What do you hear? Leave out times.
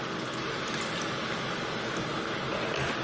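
Curry sauce sizzling and bubbling in a frying pan on the hob, with a few small sharp pops, as water is poured in.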